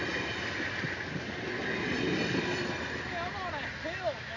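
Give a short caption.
Amtrak GE Genesis diesel locomotive pulling out.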